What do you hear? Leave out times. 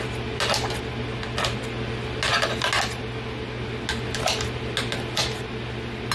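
Kitchen shears snipping cooked teriyaki chicken thighs into pieces: sharp, irregular clicks of the blades closing, sometimes several in quick succession, over a steady low hum.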